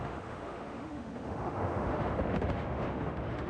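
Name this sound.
wind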